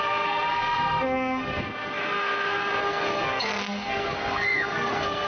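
Truck air horns sounding a long, held multi-note chord, with two short extra horn blasts about one and a half and three and a half seconds in.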